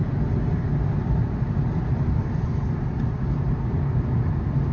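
In-cabin sound of a stage 1-tuned Volkswagen Golf 6 2.0 TDI diesel cruising: a steady low engine drone with road rumble, holding an even pitch and level throughout.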